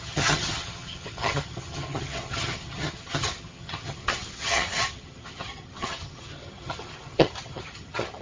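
Footsteps and shuffling on a canvas tent floor as heavy stone pavers are set down on it, with irregular knocks and rustling of the canvas, and one sharp knock near the end.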